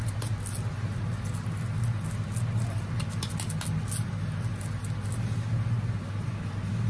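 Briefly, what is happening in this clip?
Soft, irregular patting and squishing of chicken and lentil shami kabab mixture being pressed into patties between wet hands, over a steady low hum.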